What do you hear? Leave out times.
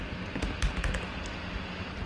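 A steady low hum.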